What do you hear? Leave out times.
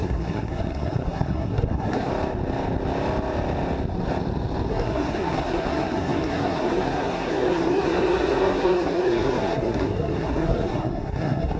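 A dirt-track stock car's engine at racing speed, heard from on board.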